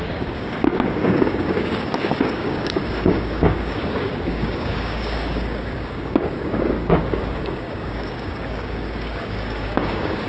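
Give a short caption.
Aerial fireworks shells bursting over the sea.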